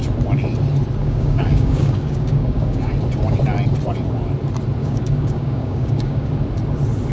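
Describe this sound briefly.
Steady engine and road drone inside the cabin of a moving vehicle.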